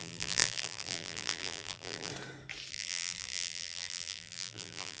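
Small plastic drill bags from a diamond painting kit being handled, crinkling faintly, with a few light clicks and a longer rustle near the middle.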